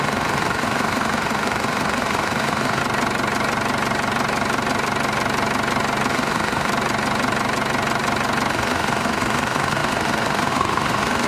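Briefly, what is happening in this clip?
Massey Ferguson 590 Turbo diesel tractor engine idling steadily with a knocking diesel clatter, still warming after a cold start in frost.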